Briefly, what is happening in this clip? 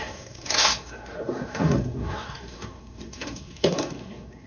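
Scattered clicks, taps and rustles of electrical wires being handled and twisted together by hand at a metal junction box.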